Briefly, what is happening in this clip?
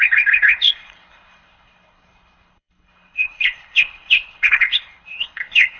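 Songbird chirping.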